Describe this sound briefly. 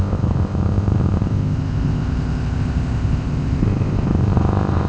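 Harley-Davidson V-twin motorcycle engine running at road speed.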